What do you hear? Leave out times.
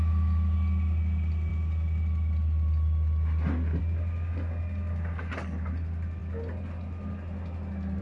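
Diesel engines of a wheeled excavator and a Massey Ferguson 385 tractor running steadily while the excavator loads soil into the tractor's trolley. A thin wavering whine rises and falls through much of it, and a few sharp clunks come in the latter half, as soil and the bucket hit the trolley.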